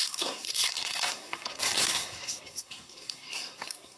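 Crisp, irregular crunching from eating dry corn crackers, loudest about two seconds in and fading toward the end.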